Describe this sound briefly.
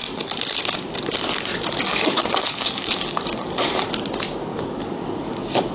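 Foil wrapper of a Pokémon trading card booster pack being torn open and pulled apart by hand, crinkling and crackling with a few sharp snaps.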